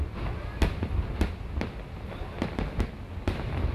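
Aerial fireworks shells bursting: about nine sharp bangs at uneven intervals over a continuous low rumble.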